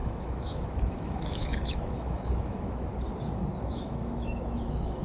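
Small songbirds chirping: short, high chirps roughly once a second, over a steady low rumble.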